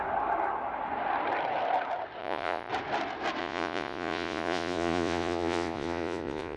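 Panavia Tornado's twin Turbo-Union RB199 turbofans running at high power in a close display pass, a loud jet noise with a rough crackle from about two and a half to six and a half seconds in. Near the end its afterburners are lit as it pulls up into a climb.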